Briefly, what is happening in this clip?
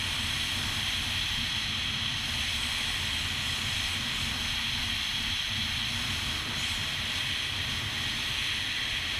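Yamaha GP1200R WaveRunner's two-stroke three-cylinder engine and jet pump running steadily under way, with the hull running through the water. The drone stays even throughout, with no revving up or down.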